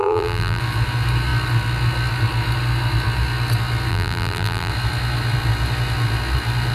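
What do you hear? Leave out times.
Stand mixer running steadily on low speed with a low hum, as flour mixture is added to the batter.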